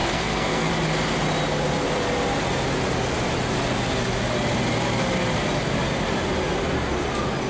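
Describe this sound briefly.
Scania N310UA articulated bus.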